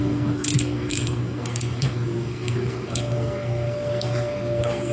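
Near quiet, with a low steady hum and a few light clicks as the model locomotive and a small clamp are handled on a silicone work mat. A faint steady whine comes in about three seconds in.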